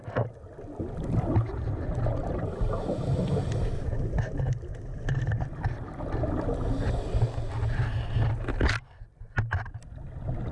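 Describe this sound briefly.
Muffled underwater rumble of moving water.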